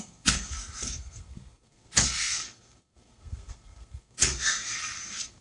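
Cat's claws scratching and scrabbling at a door, in three bursts of scraping, each up to about a second long.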